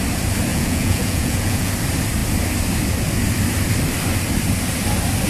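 Steady rush of a river cascade, an even noise with a heavy low rumble.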